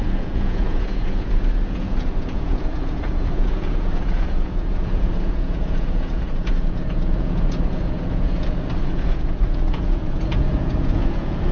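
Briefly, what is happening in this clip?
Camping-car engine running and tyre noise on the road while driving, a steady low-pitched sound with a few faint clicks.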